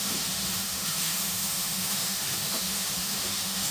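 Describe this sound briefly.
Chopped tomatoes, shallots and green chillies sizzling in hot oil in a nonstick pan, with occasional light scrapes of a silicone spatula as they are stirred. The sizzle slowly eases a little as the tomatoes go in and cool the oil, over a steady low hum.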